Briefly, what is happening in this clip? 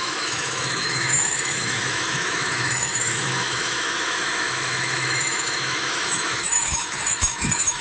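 Electric hand mixer running steadily with its twin beaters whisking egg whites in a glass jug, the whites frothing up on the way to stiff peaks.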